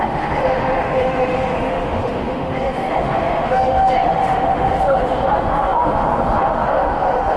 El Maarad, Tarablus, Libanon - Inside the unfinished Niemeyer Dome
Recorded with a PCM D-100